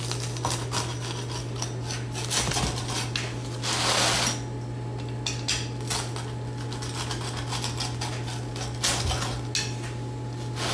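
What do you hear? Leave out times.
A pizza wheel cutting through a crisp-crusted Neapolitan pizza on a wooden board: repeated strokes of crunching crust and clicks of the blade, over a steady low hum.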